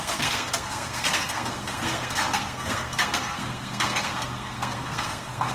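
Roller coaster train rolling slowly along its steel track, a steady rumble with a low hum and irregular clacks from the wheels and running gear.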